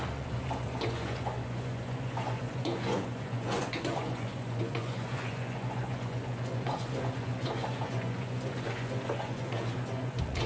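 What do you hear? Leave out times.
Wooden spatula and plastic slotted spatula scraping and knocking against an aluminium wok while stirring a simmering beef stew in tomato sauce, with irregular clicks and scrapes over a steady low hum.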